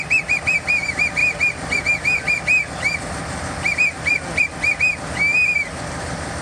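Railway guard's whistle blown in quick short toots, about six a second, in two runs, the second ending on one longer blast. It is the right-away signal for the train to depart, given with a waved green flag.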